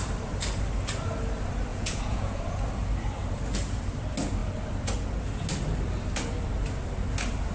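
About a dozen sharp, irregularly spaced clicks or taps over a steady low background rumble.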